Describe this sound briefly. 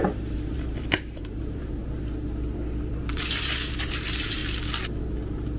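Kitchen food-prep sounds over a steady low hum: a few sharp clicks and clinks.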